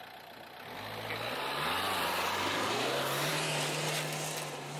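Renault Duster AWD's 1.5 dCi four-cylinder diesel revving hard under full throttle, with ESP switched off so the throttle is not cut, while its tyres churn loose dirt up the slope. The engine note rises about a second in and then holds, with a loud rush of tyre and dirt noise in the middle.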